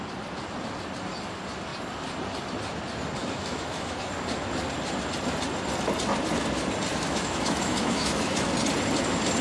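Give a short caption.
Narrow-gauge steam train passing close by.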